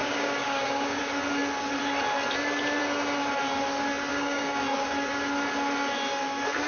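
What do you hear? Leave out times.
Handheld emulsifier (immersion blender) mixing plaster of Paris and water in a bucket, its motor running with a steady high whine.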